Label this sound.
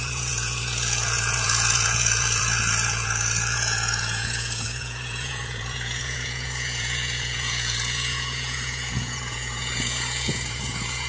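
tractor engine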